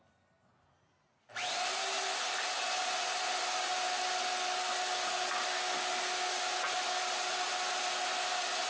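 A power saw switches on about one and a half seconds in and runs loud and steady while cutting a wooden board into strips.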